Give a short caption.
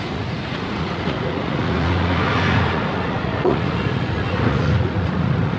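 Steady background traffic noise.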